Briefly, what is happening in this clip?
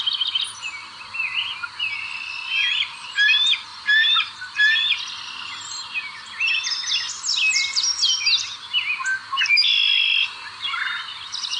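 Several birds singing and calling from the trees, a busy mix of rapid trills, repeated notes and chirps coming in bouts, with a faint steady high tone underneath.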